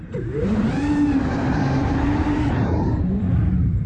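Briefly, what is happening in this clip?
Five-inch FPV quadcopter (iFlight Nazgul Evoque F5) in freestyle flight, recorded from the camera on board: its brushless motors and propellers whine continuously, the pitch rising and falling as the throttle changes, with a few short dips in level.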